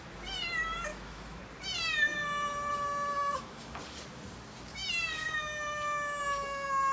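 Calico kitten yowling in distress: three drawn-out meows, the first short, the other two long, each falling in pitch and then holding steady before breaking off abruptly.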